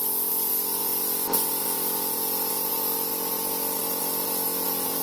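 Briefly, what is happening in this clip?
Paint spray gun spraying an alloy wheel: a steady hiss of air and atomised paint over a steady mechanical hum.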